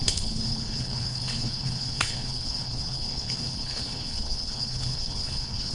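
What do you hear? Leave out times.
Steady high-pitched chorus of crickets and other insects in the woods. Underneath runs a low rumble, broken by a few sharp clicks.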